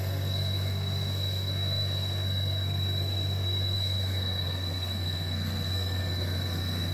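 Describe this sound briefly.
Crawler blasthole drill rig running steadily.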